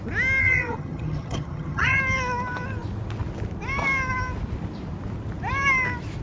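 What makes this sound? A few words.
cat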